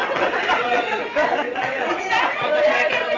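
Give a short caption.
Several voices talking and calling out over one another at once: lively group chatter.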